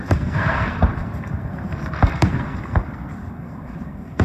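Aerial firework shells bursting: about six sharp bangs at uneven intervals, the loudest about two and a half seconds in.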